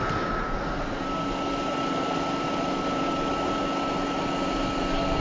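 Steady hum of a running engine, with a constant high whine and a lower drone that comes in about a second in, over outdoor background noise.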